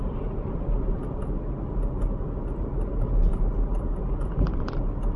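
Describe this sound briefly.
Steady low rumble of a car's engine and road noise heard inside the cabin while driving.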